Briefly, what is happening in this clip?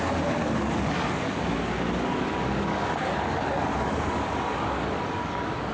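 Steady street traffic noise, fading slightly.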